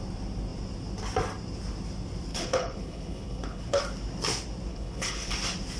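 A few light knocks and clinks of kitchenware being handled: a black roasting pan of roast chicken and a bowl set down and touched on a table, four short sharp sounds spread over several seconds above a faint steady background noise.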